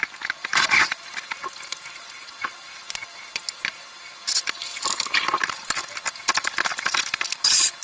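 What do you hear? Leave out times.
Clicks and rattles of a large plastic water bottle being handled and hung on a cord.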